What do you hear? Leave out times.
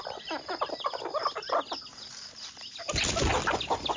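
A flock of chickens clucking and calling, many short calls in quick succession, over a steady high-pitched whine.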